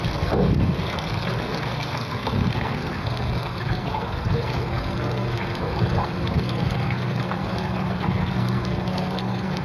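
Water trickling and gurgling along the hull of an aluminum Grumman sailing canoe under sail, with a single knock about half a second in.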